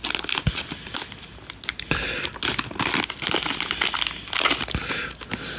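Small clear plastic parts bag crinkling and being pulled open, an irregular run of sharp crackles that eases off near the end.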